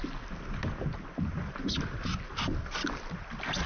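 Water lapping and splashing against a kayak's hull in short, irregular splashes over a low rumble.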